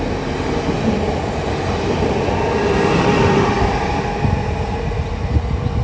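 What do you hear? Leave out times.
Electric multiple unit of class 48WE pulling out of the station, its electric drive giving steady tones over the rumble of wheels on the rails as the carriages roll past.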